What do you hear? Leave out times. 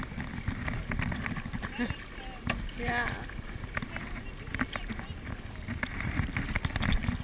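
Wind rumbling on the microphone of a kayak-mounted camera, with water splashing and dripping from paddle strokes. Faint voices of nearby kayakers now and then.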